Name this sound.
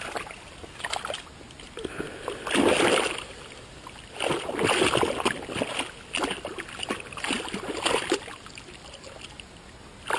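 dog splashing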